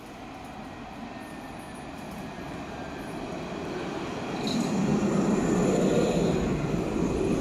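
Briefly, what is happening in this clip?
Alstom Citadis low-floor tram approaching and passing close by on its rails.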